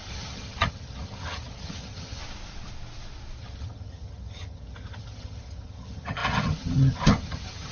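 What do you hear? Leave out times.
Card and paper rustling and sliding on a workbench as small dolls house parts are handled, with a few sharp taps and clicks.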